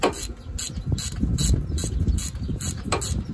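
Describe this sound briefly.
Hand socket ratchet clicking in quick runs of strokes as a bolt is turned, with a couple of louder knocks.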